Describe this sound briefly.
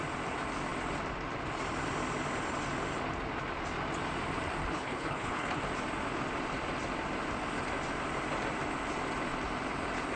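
Tractor running with its Hardee hydraulic boom mower's rotary blades spinning: a steady, loud machine noise.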